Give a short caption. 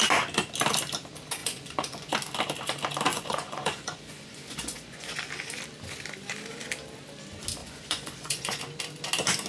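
Handling noises as an electric chain hoist is fitted into a steel wall-mounted bracket.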